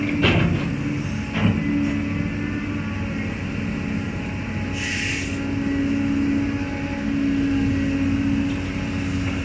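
Cat 320D excavator's diesel engine running steadily under hydraulic load while the bucket digs into mud. Two sharp metallic knocks come about a second apart near the start, and a short hiss comes about halfway through.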